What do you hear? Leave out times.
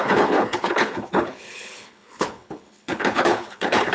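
Metal hand tools clanking, clicking and scraping against a stainless steel sink deck as an adjustable wrench works the old faucet's mounting hardware loose.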